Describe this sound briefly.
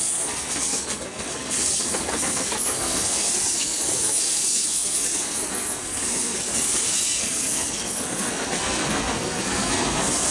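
Freight train's boxcars and tank cars rolling past on steel wheels: a steady clatter of wheels on the rails.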